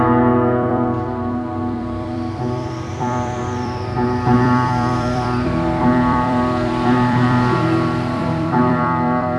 Vodnikova ulica, Ptuj, Slovenija - Sound of broken piano and cars from Fuerstova hiša
Fuerstova hiša is cultural space with many artist involved. There is also one broken piano to play. Sound was recorded on 1.7.2018 with Zoom H1
Ptuj, Slovenia, 1 July 2018